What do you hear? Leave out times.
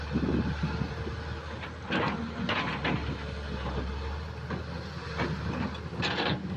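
Diesel engine of a Kobelco SK07 tracked excavator running steadily while it digs, with four short bursts of metallic clanking and scraping from the bucket and arm working through mud and debris.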